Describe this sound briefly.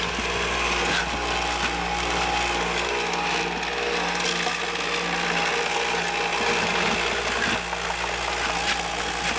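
Homemade gold-prospecting shaker box running steadily: the deck rattling as rocks and gravel shake on its screen, with water from the PVC spray bar washing over it and a low hum underneath.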